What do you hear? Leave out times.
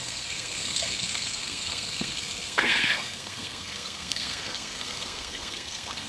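Steady trickle of running water in a garden koi pond.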